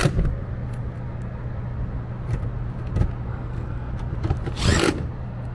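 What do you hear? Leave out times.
Cordless Milwaukee FUEL driver running in three short bursts, driving sheet-metal screws on an air handler's cabinet panel, over a steady low hum.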